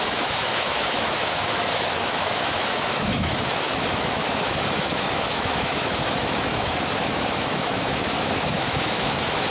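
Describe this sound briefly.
Modified pulling tractor's multiple V8 engines running together, loud and steady, a dense even noise with no change in speed.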